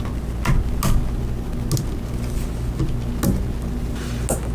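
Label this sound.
magnet balls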